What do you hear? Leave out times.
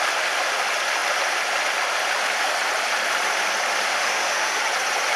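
Steady, even rush of flowing water with no breaks.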